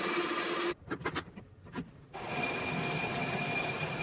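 A twist drill cutting into an aluminium block runs for about the first second, then cuts out to quiet with a few clicks. About two and a half seconds in, a metal lathe takes over, boring out a spinning aluminium part with a steady high whine.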